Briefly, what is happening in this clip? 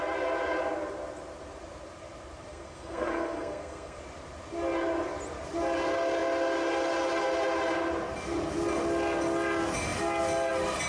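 Union Pacific diesel locomotive's multi-chime air horn sounding a series of long and short blasts as the train approaches a grade crossing.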